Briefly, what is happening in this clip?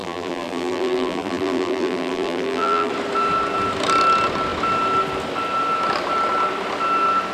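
A small tracked snow plow's engine running loudly.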